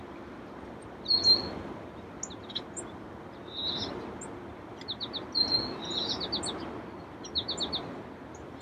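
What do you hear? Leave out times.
Small songbirds calling at dawn.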